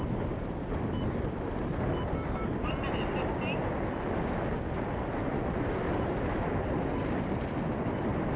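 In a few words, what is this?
wind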